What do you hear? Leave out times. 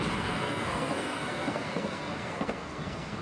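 Two-car diesel railcar passing close by over a level crossing, its engine and wheels rumbling with some clatter over the rails.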